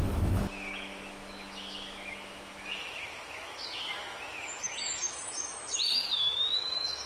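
Small birds chirping and whistling faintly, short calls with quick pitch glides and one longer falling whistle about five and a half seconds in. Under half a second in, a louder, even wash of background sound cuts off suddenly, and a faint low hum fades out a few seconds later.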